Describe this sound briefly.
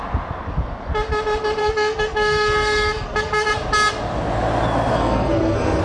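Passing lorries sounding their air horns over the rumble of diesel engines and tyres: bursts of quick repeated toots.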